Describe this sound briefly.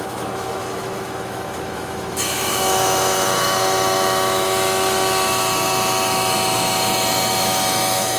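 Benchtop jointer motor and cutterhead running with a steady hum.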